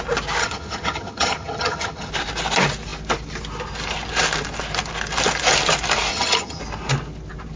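Trading-card packs and wrappers crinkling and tearing as they are opened and the cards handled: quiet, scattered crackle with one sharp click about two and a half seconds in and a denser stretch of crinkling a little past the middle.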